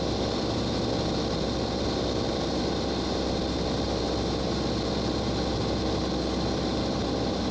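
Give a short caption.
Cabin noise of a Grumman AA-5A Cheetah in flight: its four-cylinder Lycoming piston engine and propeller running as a steady drone.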